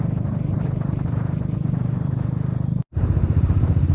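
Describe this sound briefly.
Motorcycle engine running steadily while being ridden at cruising speed, heard from the rider's position.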